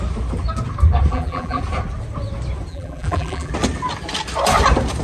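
Domestic chickens clucking in a pen, with a brief louder clatter a little before the end.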